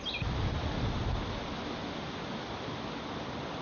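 Steady outdoor background hiss with no clear single source, plus a low rumble in the first second or so.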